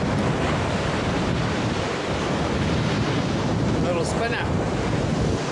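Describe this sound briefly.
Surf breaking and washing up a beach, with wind buffeting the microphone: a loud, steady rush.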